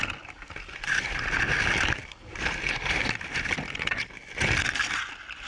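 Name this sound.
chainsaw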